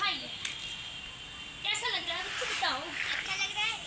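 Children's high-pitched voices chattering and calling, a short call just after the start and several overlapping voices about two seconds in.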